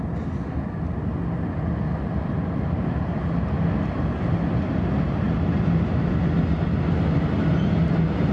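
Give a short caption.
Freight train hauled by several diesel locomotives passing.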